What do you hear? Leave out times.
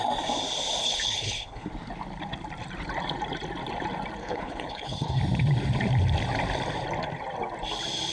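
Scuba diver breathing through a regulator underwater.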